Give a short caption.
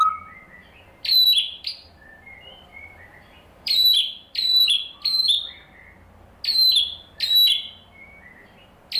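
White-rumped shama singing.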